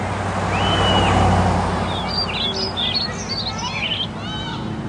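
Small birds chirping outside in a quick cluster of short, high calls, over a low steady hum, with a swell of rushing noise that rises and fades about a second in.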